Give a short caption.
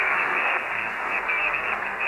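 Amateur radio receiver hiss on the 20-metre band: a steady rush of static, cut off above the voice range, comes on suddenly as the channel opens with no one speaking.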